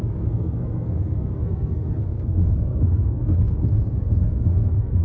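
Steady low rumble of a car driving at highway speed, heard from inside the cabin: tyre and engine noise. It gets a little louder about two seconds in.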